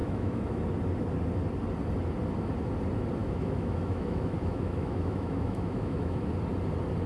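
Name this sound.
airliner cabin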